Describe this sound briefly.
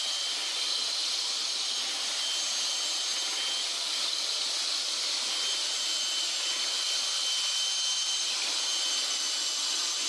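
Cordless drill turning a Dry Magic blind-hole bit at 1,800 rpm, grinding dry into hard tile.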